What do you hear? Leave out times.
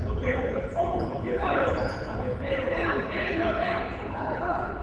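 Basketball game in a large gym: crowd and player voices echoing, sneakers squeaking on the hardwood floor, and the ball bouncing as it is dribbled.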